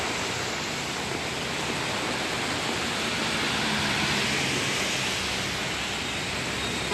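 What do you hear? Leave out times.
Heavy rain pouring steadily on a road, with motor vehicles passing through the wet, their tyres hissing and engines humming.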